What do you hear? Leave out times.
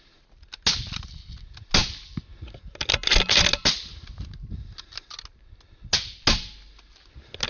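A string of rifle shots at running coyotes, each a sharp crack with a short echo.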